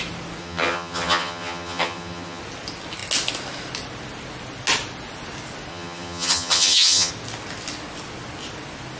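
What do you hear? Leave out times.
Hands-on eating of a saucy seafood boil: shellfish shells being cracked and peeled, wet squishing of sauce-covered shrimp and crab, and chewing, heard as scattered clicks and crunches.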